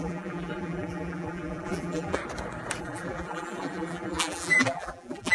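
Microwave oven running with a steady hum that stops about four and a half seconds in, followed by two short high beeps signalling the end of the heating cycle. Near the end comes a loud clunk as the door is popped open.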